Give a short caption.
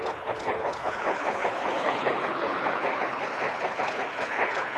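East Broad Top #16, a narrow-gauge Baldwin 2-8-2 steam locomotive, working along with rapid, rhythmic exhaust chuffs, hiss and the clatter of its coaches.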